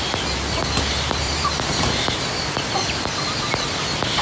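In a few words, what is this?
chicken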